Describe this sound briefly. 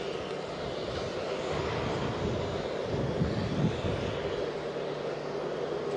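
Class 66 diesel locomotive and its freight train moving away along the track: a steady drone of engine and wheels on rail that stays fairly even throughout.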